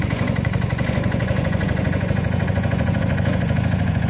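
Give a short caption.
Ruggerini diesel engine of a Toselli crawler-loader running with a steady, rapid chugging beat while the machine drives.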